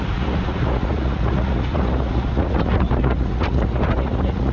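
Heavy wind buffeting the microphone of a camera on a moving road bike: a steady, loud rush of air. A short run of ticks comes about two and a half seconds in.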